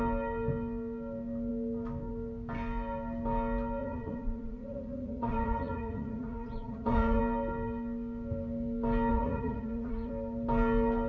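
Church bell swung by a hand-pulled rope, its clapper striking about seven times at uneven intervals, each strike ringing on into the next. The bell is still being swung up: the strokes are not yet even, striking harder and more often on the back swing because the rope pulls the bell away.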